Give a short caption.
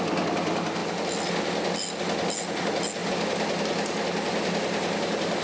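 Forklift engine running steadily.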